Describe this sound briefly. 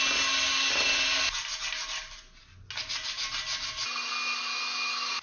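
Sanding curb rash on alloy wheels.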